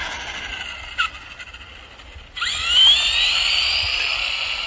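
Brushed 380-size electric motor of a 1/18 ECX Torment RC truck whining at full throttle. The whine fades as the truck pulls away, then about two and a half seconds in it comes back suddenly, rising steeply in pitch as the truck accelerates again, then holding high and slowly fading.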